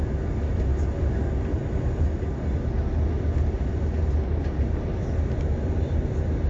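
Airliner cabin noise on the approach to landing: a steady engine drone and airflow rush with a deep, constant low rumble.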